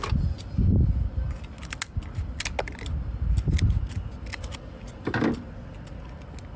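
Kitchen scissors snipping through the shell of a boiled king crab leg: a run of short, sharp clicks and cracks, with a couple of dull bumps.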